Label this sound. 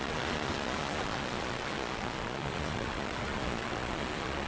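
ocean surf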